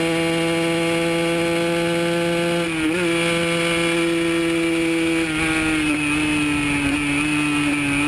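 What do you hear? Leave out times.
Kawasaki KR150 two-stroke single-cylinder motorcycle engine at racing speed, heard from onboard.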